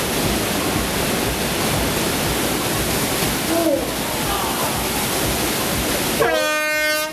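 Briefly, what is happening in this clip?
Steady rushing of the FlowRider's high-speed sheet of water pouring over the wave surface.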